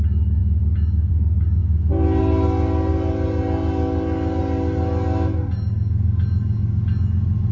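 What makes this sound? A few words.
freight train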